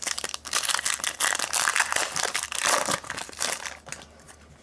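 Foil wrapper of a trading-card pack crinkling as it is torn open, a dense crackling for nearly four seconds that then dies down.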